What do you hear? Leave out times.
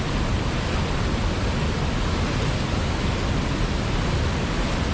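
Waterfall and whitewater rapids rushing in a steady, unbroken roar of water noise.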